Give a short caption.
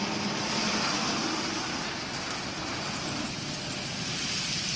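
Diesel engines of a Sany excavator and a tipper truck running steadily at a ballast loading site.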